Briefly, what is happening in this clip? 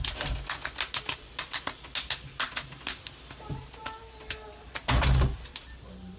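Hands patting and tapping on the face: quick, irregular slaps of palms and fingertips on skin, pressing lotion in so it soaks deeper.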